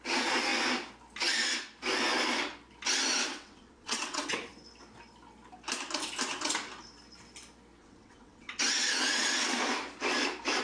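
Electric drive motors of a Nerf remote-control Badger tank toy whining as it drives on its plastic treads. It runs in short bursts of a second or so, starting and stopping about ten times.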